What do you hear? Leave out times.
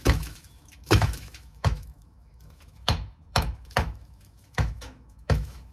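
Sharp, irregular hammer blows knocking bricks loose from the top of an old brick wall, with broken bricks and mortar clattering down onto the rubble below.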